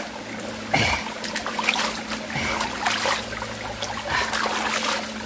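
Shallow mountain stream trickling over rocks, with small irregular splashes as hands move and scoop in the water, one a little louder about half a second in.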